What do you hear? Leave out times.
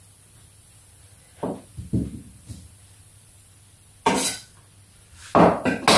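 A sharp knife cutting the kernels off fresh corn cobs on a wooden chopping board.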